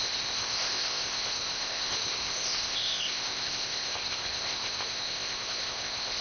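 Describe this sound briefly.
Steady high-pitched drone of forest insects.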